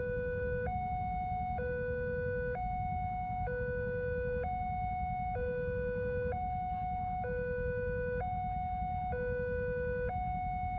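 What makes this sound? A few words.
crossing alarm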